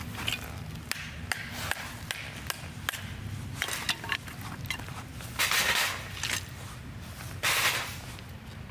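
Thin wooden kindling sticks being handled and laid across a folding metal fire grill: light wooden clicks and knocks of wood on wood and on the metal frame. There are two longer, louder scrapes, about five and a half and seven and a half seconds in.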